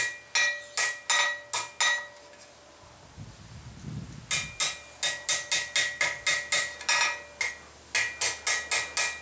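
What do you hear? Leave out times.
Hand hammer striking red-hot bolt-jaw tong jaws on an anvil, adjusting them over a piece of stock.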